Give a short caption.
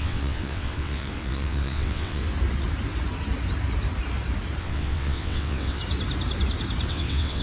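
Rural outdoor ambience.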